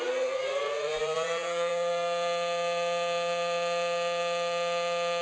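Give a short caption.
Federal Signal SD-10 outdoor warning siren sounding a tornado drill test.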